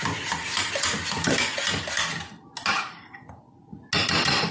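Spoon stirring a thick chocolate cream in a ceramic bowl, scraping and clicking against the sides, then a quick run of louder knocks against the bowl about four seconds in.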